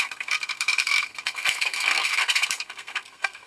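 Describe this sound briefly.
Curved scissors cutting through a clear polycarbonate RC car body shell: irregular sharp snips and crackles as the stiff plastic is cut and flexed.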